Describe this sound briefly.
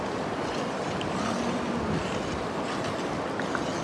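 Rice being stirred in water in a steel basin with a metal spoon: water sloshing, with a few faint clinks of the spoon. A steady rushing noise underlies it all and is the loudest part.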